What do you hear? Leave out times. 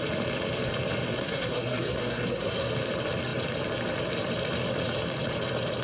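9Barista stovetop espresso machine boiling steadily in its boiler: a smooth, even rushing with no pops or spits, while brewed coffee is pushed up into the top carafe. Its coil and upper chamber have been scuffed with sandpaper to give nucleation sites, which the owner credits for the smoother boil without water spitting out.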